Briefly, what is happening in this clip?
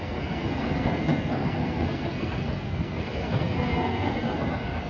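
Long freight train of empty flat wagons rolling past: a steady rumble of wheels with clickety-clack over the rail joints and a faint high squealing.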